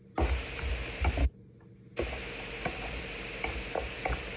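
A metal spoon clinking and scraping against a bowl as food is stirred and scooped: a string of light, irregular clicks over a steady background hiss, with a couple of low thumps in the first second or so.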